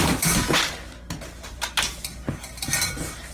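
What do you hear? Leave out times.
A boxer dog pawing and digging in a wire crate, clattering and scraping an empty metal water bowl and rattling the crate.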